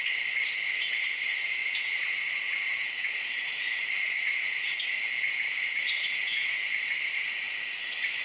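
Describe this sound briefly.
Night chorus of insects in the Zairean (Congo) rainforest: several steady, high trills overlap, one of them pulsing rapidly, with short chirps scattered through.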